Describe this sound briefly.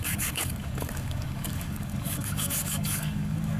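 Knife blade scraping the skin of a dog's head in quick repeated strokes.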